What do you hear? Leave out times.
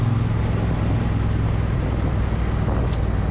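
A motor vehicle's engine running steadily on the move.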